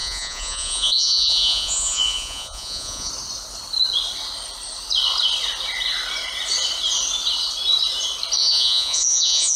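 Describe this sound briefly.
Songbirds singing in a woodland.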